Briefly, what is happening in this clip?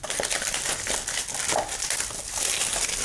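Plastic shrink-wrap crinkling and tearing as it is pulled off a paperback coloring book: a steady stream of small crackles.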